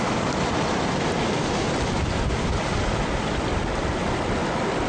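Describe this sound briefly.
Seawater streaming and trickling over seaweed-covered rocks, dense with small splashes and crackles.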